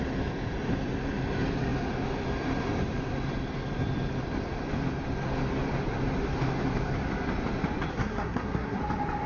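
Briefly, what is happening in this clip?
Empty coal hopper cars of a freight train rolling past close by: a steady rumble with the clickety-clack of wheels over the rail joints.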